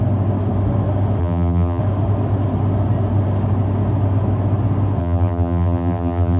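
Cabin noise of an ATR 72 turboprop airliner climbing out: a steady low propeller drone under an even rush of engine and air noise.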